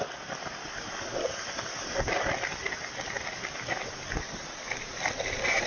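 Aftermath of a large Tannerite blast at close range: mud clods and debris rain down around the camera with a continuous rushing hiss, many small pattering hits and a couple of heavier thuds. It grows louder near the end as the dust cloud sweeps over the microphone.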